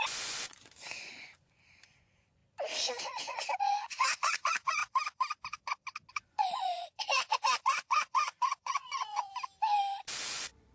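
A little girl laughing hard, rapid bursts of high giggling belly laughter starting about two and a half seconds in and running for about seven seconds. A short burst of hiss comes just after the start and again near the end.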